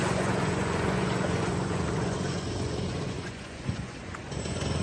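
Shallow surf washing in over rocks at high tide, with wind on the microphone. The wash is loudest at first and grows quieter over the following seconds.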